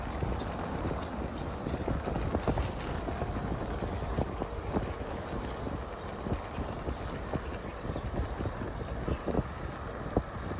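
Bicycle riding along an asphalt street: a steady low wind rumble on the microphone, with irregular light clicks and rattles from the bike over the road surface.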